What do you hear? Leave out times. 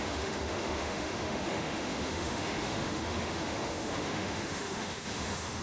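Freight train of covered hopper cars rolling past, wheels clicking over the rail joints with a steady rumble.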